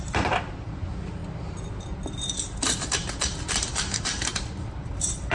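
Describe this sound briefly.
Handheld twist-top spice grinder cranked in quick clicking strokes, grinding pepper and pink Himalayan salt.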